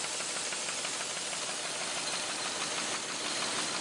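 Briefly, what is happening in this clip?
Curtius envelope-making machine running at production speed: a rapid, even mechanical clatter over a steady hiss.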